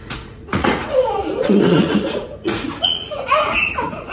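Kids laughing hard, in several bouts, with a sharp smack a little under a second in.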